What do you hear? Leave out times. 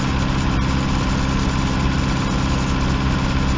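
Steady low hum with an even hiss and no other sound: the background noise of the recording.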